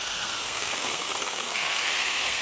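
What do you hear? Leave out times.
80/20 beef burger patties sizzling steadily on the hot steel surface of a Camp Chef Flat Top Grill as they are smashed flat with a spatula.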